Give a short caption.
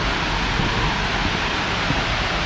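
Steady rushing of Tvindefossen, a 152 m waterfall cascading down a rock face, an even roar that holds constant throughout.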